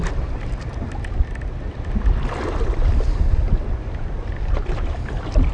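Choppy lake waves lapping and slapping against the side of a fishing boat, with a low wind rumble on the microphone and a few light clicks.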